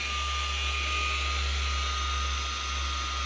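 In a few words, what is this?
rotary polisher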